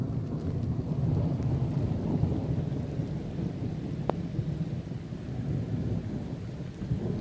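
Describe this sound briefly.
Long rolling rumble of thunder from a weakening night storm.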